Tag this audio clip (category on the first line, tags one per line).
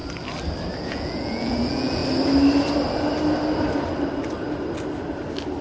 Sound effects > Vehicles
field-recording
Tampere
tram